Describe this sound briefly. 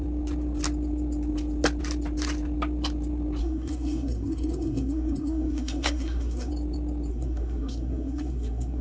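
Metal bangles on a wrist clinking and jingling in short, scattered clicks as frosting is spread over a cake with a spatula, over a steady low hum.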